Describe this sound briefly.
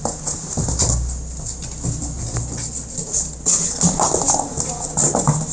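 Kittens scrambling about on cardboard.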